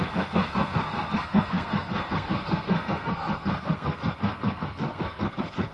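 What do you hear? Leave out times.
OO gauge model of an LNER A5 tank locomotive and its coaches running on a layout.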